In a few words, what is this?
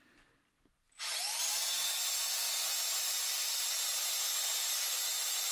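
bandsaw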